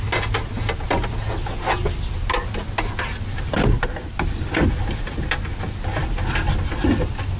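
Irregular clicks and knocks of plugs, cables and plastic being handled behind a ceiling-mounted TV, the loudest knock about three and a half seconds in, over a steady low hum.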